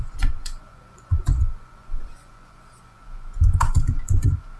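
Typing on a computer keyboard: scattered keystroke clicks in a few short runs, with pauses between.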